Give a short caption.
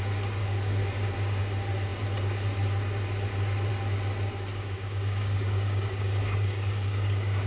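A steady low hum, with a spatula now and then scraping through a thick bamboo-shoot stew in a metal pan.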